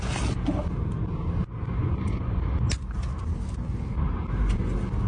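A few sharp crinkles of a paper burger wrapper being peeled back, the loudest about three seconds in, over a steady low rumble inside a car.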